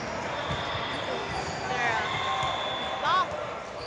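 A ball bouncing on a hardwood gym floor and athletic shoes squeaking on the court, with a sharp squeak about three seconds in, over background voices.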